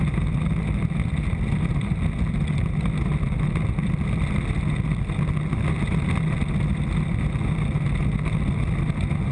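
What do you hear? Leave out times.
Land yacht running fast over a hard, cracked dry lakebed, heard from a camera mounted on its hull: a steady low rumble of the wheels rolling on the playa and the hull vibrating.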